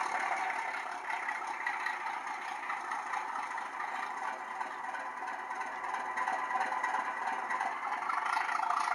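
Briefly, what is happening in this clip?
Sampled diesel engine sound of a Ruston-engined Class 37 locomotive, played by a Loksound V4 DCC sound decoder through the small speaker of a model locomotive.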